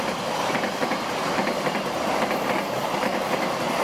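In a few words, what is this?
train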